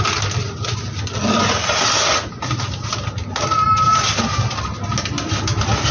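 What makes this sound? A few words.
paper cutting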